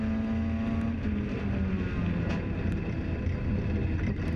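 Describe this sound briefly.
Enduro race car engine heard from inside the caged cockpit, running hard and steady with its pitch creeping slowly upward.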